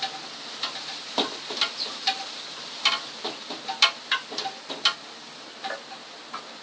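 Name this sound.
wood-burning pen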